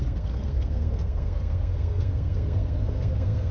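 Cessna 182R's six-cylinder Continental O-470 piston engine idling steadily right after start-up, heard from inside the cabin.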